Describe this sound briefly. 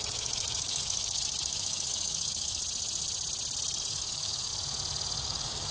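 Cicada singing.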